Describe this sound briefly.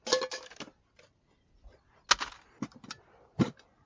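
Small metal camp pots and cups being handled and set down: a few separate clinks and knocks.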